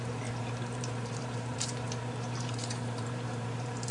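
Fingers peeling a cooked shrimp from a seafood boil: a few faint, sharp crackles and wet clicks of the shell coming away, over a steady low electrical hum.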